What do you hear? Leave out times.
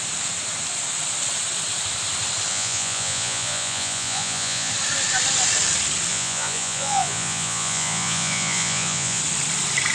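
Steady outdoor rushing noise with a few faint voices.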